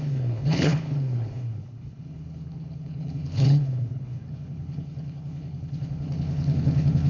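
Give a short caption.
1984 Ford Mustang GT350's 5.0L V8, fed by a Holley four-barrel carburetor and breathing through headers, an H-pipe and a Flowmaster Flow FX cat-back exhaust, idling.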